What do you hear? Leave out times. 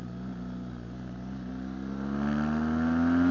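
Stock exhaust and engine of a 2017 BMW R1200 GS Rallye's 1170 cc boxer twin, heard onboard while riding. The engine note falls as the throttle is rolled off and rises again under acceleration, several times over.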